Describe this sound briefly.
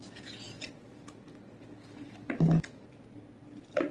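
A spoon knocks a few times against the tub and pan as Cool Whip is scooped out.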